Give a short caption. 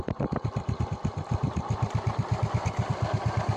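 Yamaha Mio i 125 scooter's single-cylinder fuel-injected four-stroke engine idling on its stand.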